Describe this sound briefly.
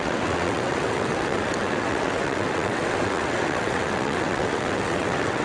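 Shallow river rushing over a riffle.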